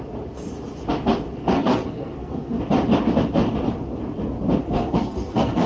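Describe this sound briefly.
Running noise inside a Nagoya Municipal Subway N3000-series car: a steady rumble with wheels clacking over rail joints.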